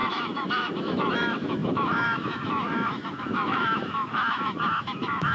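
A flock of greylag geese calling: many short honks, overlapping and faint.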